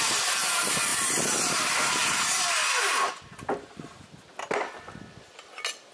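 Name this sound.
power saw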